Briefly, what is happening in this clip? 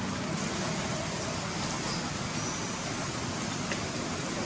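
Steady outdoor background hiss, with a few faint, short, high-pitched chirps.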